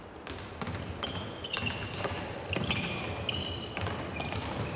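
Basketball dribbled on a hardwood gym floor, bouncing repeatedly, with many short high-pitched sneaker squeaks as players cut and change direction.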